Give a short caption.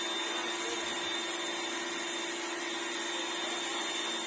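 Electric pressure washer running steadily, its motor humming under the hiss of the water jet as it blasts moss off concrete steps.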